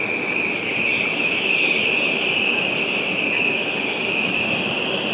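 Hurricane wind and rain: a rough, gusting rumble with a steady high whistle over it that swells and eases.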